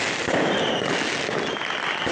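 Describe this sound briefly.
Fireworks going off without pause: overlapping bangs and crackles from aerial shells and rockets launched from the street.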